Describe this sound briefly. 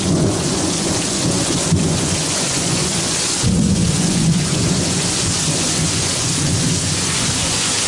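Heavy rain pouring steadily, with thunder rumbling several times.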